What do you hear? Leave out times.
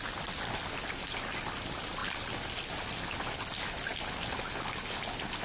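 Steady rain falling, with a dense patter of individual drops throughout.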